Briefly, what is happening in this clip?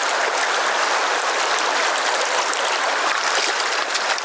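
River water rushing over a shallow, broken riffle: a steady rush of flowing water.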